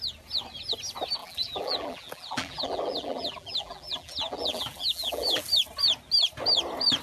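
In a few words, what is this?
chick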